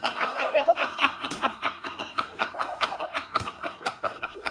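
A man and a young boy laughing hard together in a rapid, unbroken run of laughs.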